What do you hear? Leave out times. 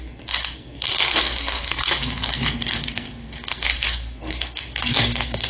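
Clear plastic jewellery packets crinkling and rustling as they are handled, in irregular crackly bursts and clicks.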